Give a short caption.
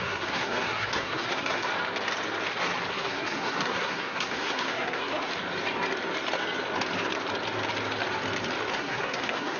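Industrial shredder's rotating hooked cutter discs tearing and crushing scrap sheet metal: a continuous grinding with dense metallic clanks and rattles.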